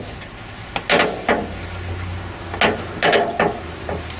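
Shoes knocking and scraping on the metal rungs of a quay-wall ladder as someone climbs it: several separate knocks at an uneven pace, a pair about a second in and a quicker cluster near the end.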